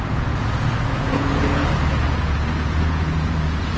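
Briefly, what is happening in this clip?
City traffic noise: a steady low hum of vehicle engines that shifts in pitch as vehicles pass, over an even hiss of street noise.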